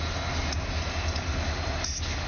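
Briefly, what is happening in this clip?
Diesel locomotives, an EMD GP60 among them, rolling slowly past with their engines running as a steady low drone. Wheels click over rail joints throughout, and a thin high wheel squeal wavers in and out.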